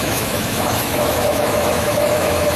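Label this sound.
veneer lathe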